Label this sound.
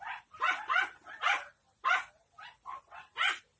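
dog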